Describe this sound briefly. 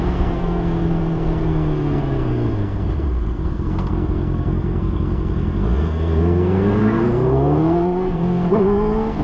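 Honda CBR650R inline-four engine with a Mivv full-system exhaust, running while the bike is ridden.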